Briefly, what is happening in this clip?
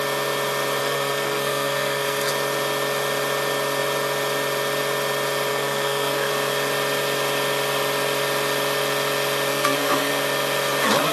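Engine idling steadily, a drone with a whine held at one pitch throughout.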